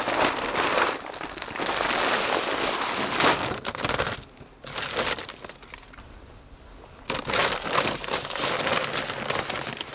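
A plastic feed bag rustling, crinkling and crunching as it is handled and horse feed is scooped from it, in two long bouts with a quieter stretch between. A couple of sharp knocks near the end.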